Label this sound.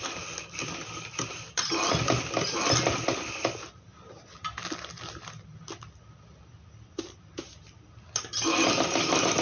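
sewing machine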